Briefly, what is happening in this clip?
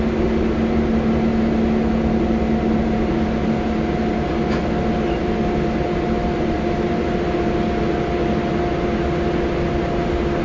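Scania L94UB single-deck bus heard from inside the saloon while under way: a steady engine and road rumble with a whine from the drivetrain.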